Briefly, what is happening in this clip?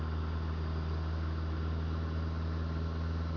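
Van's RV-6A light aircraft's piston engine and propeller droning steadily, heard inside the cockpit.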